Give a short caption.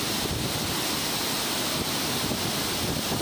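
Heavy flow of water rushing out through the opened spillway gates of Somasila Dam, a loud steady rush.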